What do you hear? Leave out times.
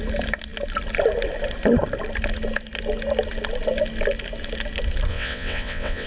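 Muffled underwater water noise picked up through a camera's waterproof housing.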